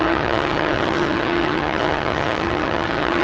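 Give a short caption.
Jet engines of an Airbus A350-900 airliner, Rolls-Royce Trent XWB turbofans, running as it rolls along the runway: a steady broad rush with a held mid-pitched whine.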